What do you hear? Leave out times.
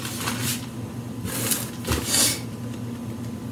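Kitchen handling noises: a few sharp clicks and knocks and two short rustles, over a steady low hum.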